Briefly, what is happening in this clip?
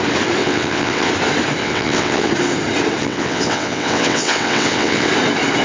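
Freight train wagons rolling past at close range: a steady rumble and clatter of steel wheels on rail.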